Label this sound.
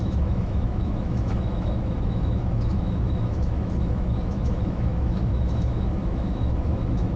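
room tone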